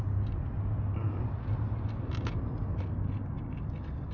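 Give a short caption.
A cat crunching dry food from a plastic bowl: scattered short clicks and crunches. They sit over a steady low, engine-like rumble.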